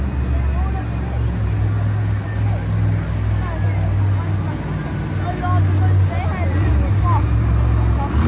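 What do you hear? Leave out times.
Grave Digger monster truck's supercharged engine revving hard as it drives the dirt course, its pitch rising and falling.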